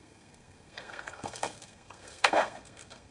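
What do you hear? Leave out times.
Hands handling a computer power supply and its cables over an open PC case.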